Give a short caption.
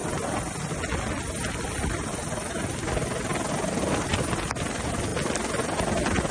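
Rescue helicopter hovering overhead during a winch hoist: steady rotor noise.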